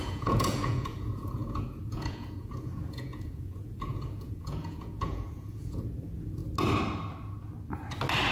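Hand screwdriver driving a 10-32 ground screw into the tapped hole of a steel electrical box: light clicks and small scrapes of metal on metal. Near the end come two sharp knocks about a second and a half apart, louder than the rest.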